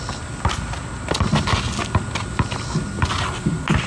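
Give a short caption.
A basketball bouncing on a paved driveway during play.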